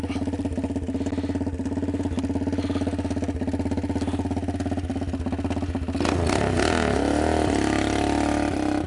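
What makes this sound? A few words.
minibike engine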